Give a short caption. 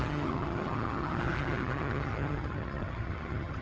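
Wind buffeting the microphone in gusts.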